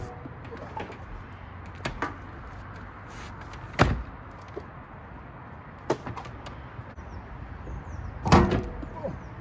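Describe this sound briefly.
Scattered knocks and clunks as a wet-and-dry vacuum and its hose are handled on a narrowboat's deck.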